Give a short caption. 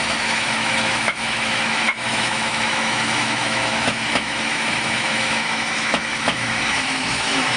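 Wood lathe running with a low motor hum while a hand-held turning chisel cuts the spinning wooden spindle, giving a steady hiss of shavings.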